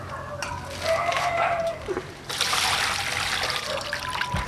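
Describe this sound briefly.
Water splashing and trickling in a stainless steel bowl as raw pork intestines are washed by hand, squeezed and lifted so the water runs off them back into the bowl.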